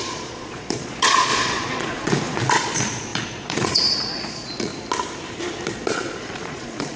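Pickleball rally: about eight sharp pops of paddles striking the plastic ball and the ball bouncing on the hardwood court, roughly one a second, echoing in the gym. A brief high squeak about halfway through.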